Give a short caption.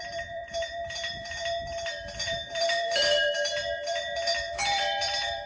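A row of Kutch copper cow bells, graduated in size and mounted on a wooden board, struck rapidly with two beaters in a fast tremolo so that each bell rings on in a sustained note.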